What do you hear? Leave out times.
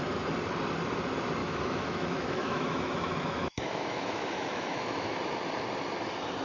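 Steady, even rushing noise like a blower running.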